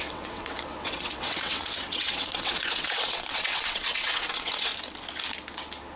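Foil wrapper of a Donruss football card pack being torn open and crinkled by hand: a dense crackling rustle, starting about half a second in and lasting about five seconds, then softer rustling as the cards are slid out.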